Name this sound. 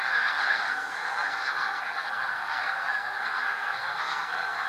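goose flock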